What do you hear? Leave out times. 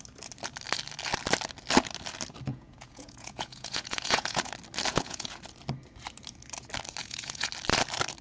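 Baseball card pack wrappers being torn open and crinkled by hand, in irregular bursts with sharp crackles.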